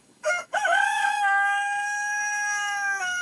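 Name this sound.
rooster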